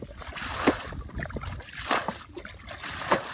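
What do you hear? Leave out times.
Muddy water being bailed with a bucket.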